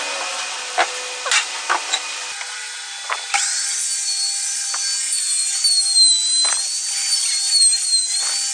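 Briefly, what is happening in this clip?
Compact trim router routing grooves in pine.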